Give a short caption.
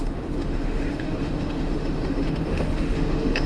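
A person chewing a bite of broccoli cheese fritter, with small scattered mouth clicks, over a steady low hum.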